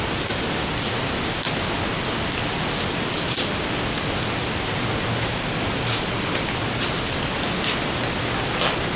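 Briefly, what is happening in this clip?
Small scissors snipping through folded paper: faint, irregular clicks of the blades closing.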